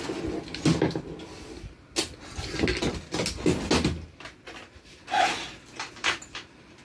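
Irregular knocks, bumps and rattles as an Onida LED TV is lifted, tilted and set down on a workbench, its frame and cables knocking against the bench and tools. The loudest knock comes about a second in.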